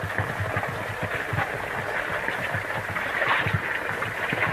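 Heavy rain falling on a tent's fabric: a dense, steady patter of many separate drop hits.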